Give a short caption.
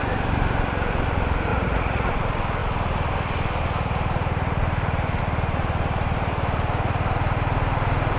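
Royal Enfield Classic 350's single-cylinder engine running steadily at cruising speed, heard from the rider's seat along with wind and road noise.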